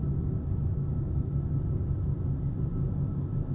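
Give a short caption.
BLS RABe 515 electric multiple unit running along the line: a steady low rumble of the moving train with faint steady tones over it and a few faint clicks.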